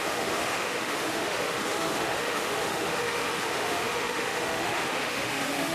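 Small engine-driven cassava grating machine running steadily while peeled cassava roots are pushed into its hopper and grated.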